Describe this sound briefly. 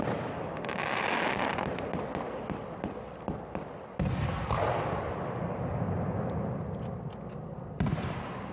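Aerial firework shells bursting overhead: sharp booms, often several in quick succession, each trailing off into a rolling echo, with a couple of longer hissing swells between them.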